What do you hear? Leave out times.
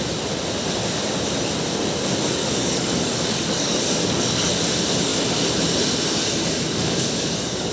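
Freight train tank cars and boxcars rolling steadily across a steel girder bridge: a continuous rumble of wheels on rail, with occasional clicks.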